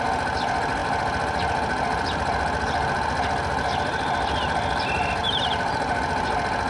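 Level-crossing warning bell ringing steadily as the crossing stands active, with small birds chirping high over it and a quick trill about five seconds in. A sharp click sounds just before the end.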